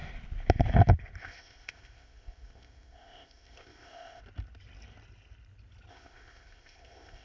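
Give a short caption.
Kayak being paddled through choppy water: paddle blades dipping and water swishing and splashing along the hull, over a steady low rumble.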